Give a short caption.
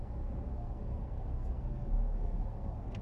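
Car engine running at low revs, heard inside the cabin as a steady low rumble.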